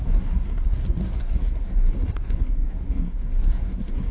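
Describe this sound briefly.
Van driving slowly on a dirt and gravel road, heard from inside the cab: a steady low rumble of engine and tyres on the gravel, with a few brief rattles and clicks.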